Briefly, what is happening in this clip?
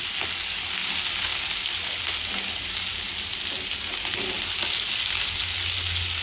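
Chopped bok choy sizzling in a hot frying pan.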